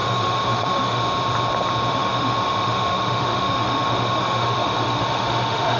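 A steady mechanical hum with a constant high tone over it, broken by a few faint clicks.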